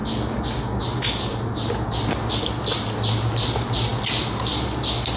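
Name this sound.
bird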